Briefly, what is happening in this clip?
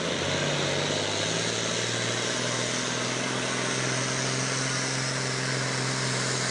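International Harvester 1066 farm tractor's turbocharged diesel engine running hard and steady under full load while pulling a sled.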